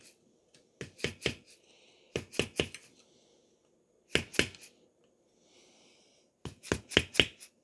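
Sharp taps in short quick groups of two to five, a second or two apart: a hand tool working the rubber water-slinger seal onto the shaft of a pool pump motor.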